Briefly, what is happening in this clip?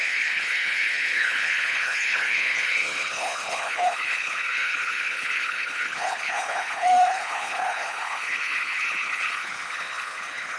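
Small electric air pump running steadily with a whirring hum, inflating camp bedding.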